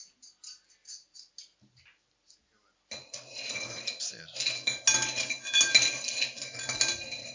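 Draw balls clinking and rattling against a glass bowl as they are stirred. There are only faint scattered clicks at first, then the clatter turns loud and dense at about two and a half seconds in, with a glassy ring.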